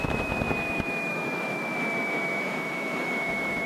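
Grumman light aircraft's piston engine idling just after start, heard from inside the cockpit, with a steady high whine that slowly drops in pitch.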